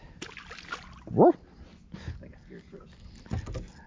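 A man's voice giving a short, quickly rising whoop amid laughter, with a few short knocks near the end from gear being handled on the boat.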